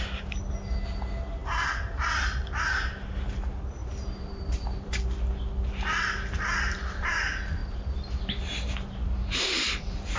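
Crows cawing in short runs of about three harsh calls, with one louder caw near the end. Just before the end a church bell starts ringing.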